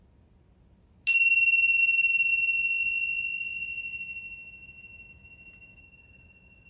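A pair of tingsha cymbals struck together once, about one and a half seconds in, ringing with one clear high tone that fades slowly over several seconds. The strike opens a meditation.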